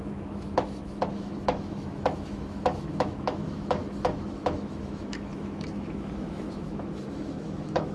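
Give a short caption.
Chalk tapping and scratching on a chalkboard as words are handwritten: sharp clicks in three runs with short pauses between, over a low steady hum.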